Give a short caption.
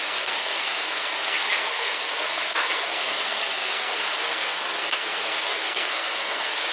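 Chopped onions sizzling steadily as they fry in oil in a steel kadai.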